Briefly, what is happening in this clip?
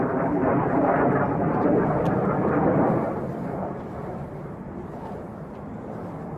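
A loud engine drone, a dense steady hum of many close tones, passing by.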